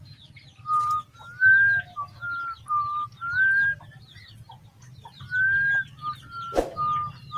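A series of clear whistled notes at a few different pitches, each about a third of a second long, over constant high twittering chirps of small birds. A single sharp click comes about six and a half seconds in.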